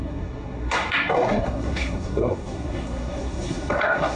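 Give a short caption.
Pool cue striking the cue ball.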